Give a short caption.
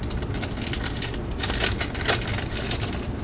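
Foil-wrapped trading-card pack and cards being handled by hand: crinkling and rustling of the foil with several sharp clicks and taps.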